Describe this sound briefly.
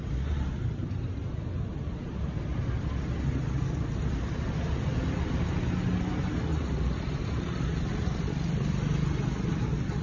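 A handheld whisk frother spinning in a drink inside a stainless steel cup to mix it, over a steady rumble of road traffic.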